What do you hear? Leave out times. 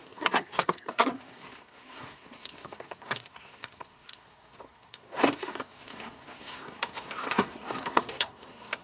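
Irregular clicks, clinks and knocks of a screwdriver and other hand tools being handled against the truck's plastic dashboard trim. The sharp taps are scattered unevenly.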